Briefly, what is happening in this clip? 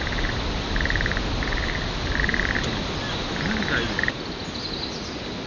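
Pond-side outdoor ambience.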